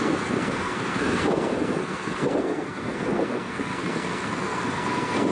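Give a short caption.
Kubota DC105X tracked combine harvester working in a rice field: its diesel engine and threshing gear run with a steady whine.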